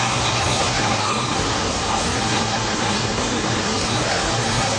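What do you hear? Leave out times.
Steady, loud machine-shop noise: a Hyd-Mech S-25P swing-frame horizontal band saw running, with a faint steady whine through the din.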